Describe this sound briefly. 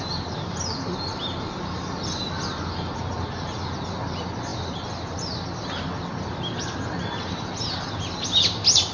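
Female rose-ringed (ring-necked) parakeet calling.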